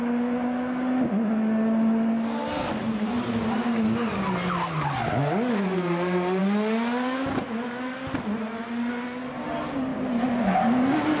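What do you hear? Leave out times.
Škoda Fabia S2000 rally car's engine revving hard through a tight section. The engine note climbs and drops again and again with each burst of acceleration, gear change and lift, with a few stretches held at a steady pitch.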